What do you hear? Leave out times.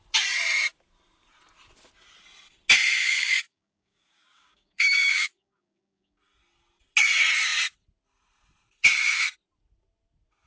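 Weasel calling.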